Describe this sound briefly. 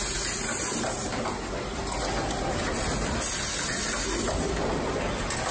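Automatic wire-terminal crimping machine running.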